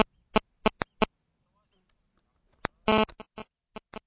Valdidentro SO, Italia - mobile phone or not?